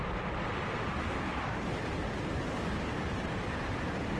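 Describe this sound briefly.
High-speed electric passenger trains passing at speed on High Speed 1.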